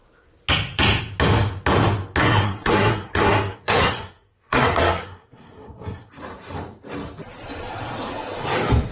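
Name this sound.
hammer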